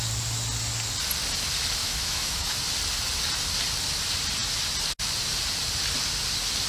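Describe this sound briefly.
Steady outdoor background noise, an even hiss with no distinct events.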